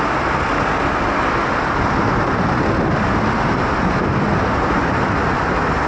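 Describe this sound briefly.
City street traffic: a steady rush of tyres and engines as cars pass continuously.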